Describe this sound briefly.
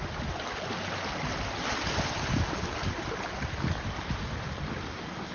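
Steady hiss of small waves washing over a rocky shoreline, with a light breeze and scattered soft low thumps on the microphone.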